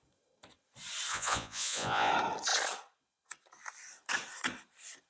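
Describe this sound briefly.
Masking tape being pulled off the roll, torn and pressed on by hand to hold newly bonded glass in a van's rear door.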